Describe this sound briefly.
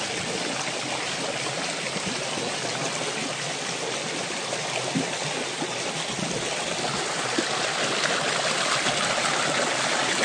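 A shallow rocky stream flowing and splashing over boulders, with a small cascade pouring between rocks.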